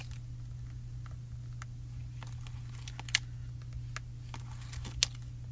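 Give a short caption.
Small clear photopolymer stamps being peeled off a clear acetate sheet and set down on cardstock: light plastic crinkling and scattered small clicks.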